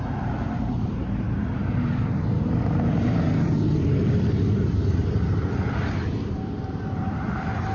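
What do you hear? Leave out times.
Highway traffic passing close by, a steady stream of cars, vans and trucks with engine and tyre noise.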